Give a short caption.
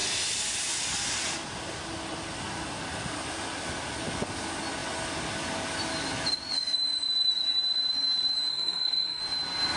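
SEPTA Silverliner II electric multiple-unit train passing close by: a continuous rush of wheel and rail noise.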